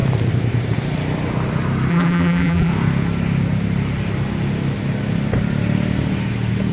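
A motor vehicle's engine running steadily at a low, even pitch.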